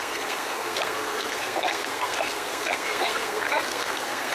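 Warthogs feeding on short grass at close range: a steady run of crisp clicks from grass being cropped and chewed, mixed with short grunts.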